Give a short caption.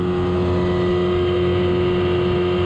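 Dinghy outboard motor running steadily at speed, an even drone with a constant pitch.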